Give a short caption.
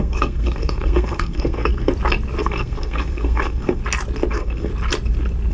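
Close-miked wet chewing and lip smacking of a buttery seafood boil (boiled potato and shrimp), with a metal spoon now and then clinking and scraping against the glass baking dish, over a steady low hum.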